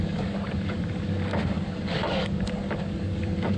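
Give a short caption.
A boat motor humming steadily, with scattered sharp clicks and knocks of gear on the boat.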